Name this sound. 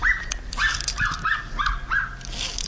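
climbing rope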